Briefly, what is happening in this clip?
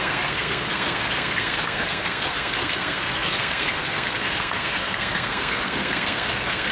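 Steady rain falling: an even hiss with many small drop ticks throughout.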